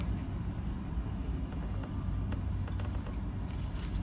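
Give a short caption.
Metro train running steadily on the track, heard from inside at the front: continuous rumble of wheels on rail with a faint whine over it.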